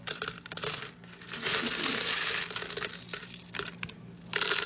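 Handfuls of Roosevelt dimes poured and sifted back into a plastic bucket heaped with coins, a dense jingling clatter of coin on coin. It comes in waves, with the longest pour in the middle, a short lull, and another pour near the end.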